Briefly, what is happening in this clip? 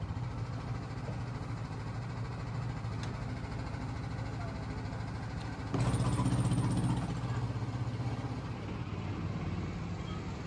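The engine of a replica vintage ride car chugging with a rapid, even pulse as it drives along the track.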